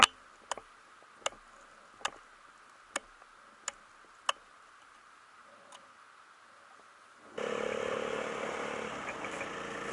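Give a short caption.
A vehicle moving over snow.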